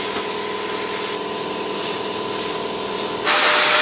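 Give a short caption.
CNC plasma table cutting steel plate.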